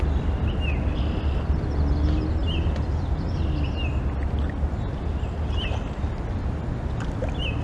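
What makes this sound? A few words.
bird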